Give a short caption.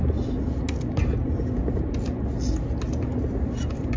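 Trigger spray bottle squirting leak-detector solution onto refrigerant valve fittings.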